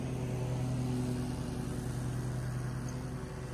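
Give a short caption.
Walk-behind commercial lawn mower engine running steadily under mowing load.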